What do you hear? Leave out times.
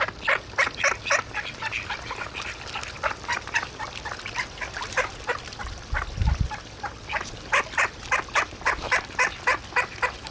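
Ducks quacking in loud, rapid runs of calls, in three bouts.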